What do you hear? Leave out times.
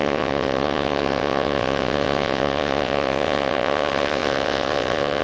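Several Clyde-EMD two-stroke diesel-electric locomotives at the head of a loaded grain train working hard up a grade, with a loud, steady engine drone.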